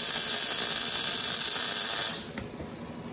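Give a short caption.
MIG welder arc sizzling steadily as a steel roll cage tube is welded into the car body.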